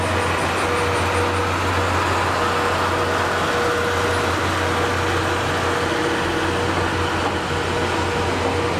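Passenger coaches of a train hauled by a DE10 diesel locomotive rolling past, making a steady rumble of wheels on rails over a low hum.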